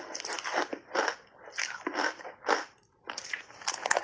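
Crunching and chewing of a big mouthful of pink shaved ice heaped with milk powder: crisp crunches about twice a second, a brief pause about three seconds in, then a couple of sharper cracks as chewing resumes.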